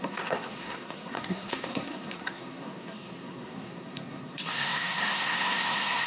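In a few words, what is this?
toy motor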